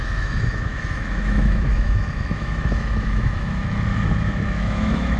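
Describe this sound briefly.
Motorboat engine running steadily while underway, with wind buffeting the microphone.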